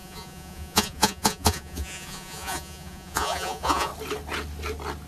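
A spoon stirring and scraping in a pot of boiled white lobiya beans being fried in masala, with four quick knocks against the pot about a second in, then a run of scraping strokes.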